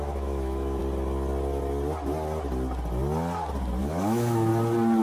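Enduro dirt bike engine revving, its pitch climbing, holding and dropping several times as the throttle opens and closes, highest and loudest near the end.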